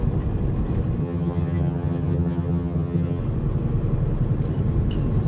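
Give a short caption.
Steady low rumble of a car on the move: engine and tyre noise on the road.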